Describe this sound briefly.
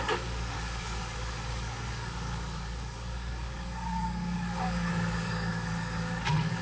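Caterpillar hydraulic excavator's diesel engine running steadily as it digs and loads soil into a dump truck.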